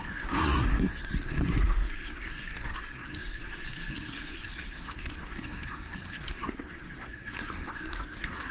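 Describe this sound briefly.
Creek water trickling and bubbling steadily.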